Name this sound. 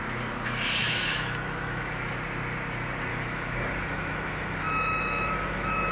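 pressure washer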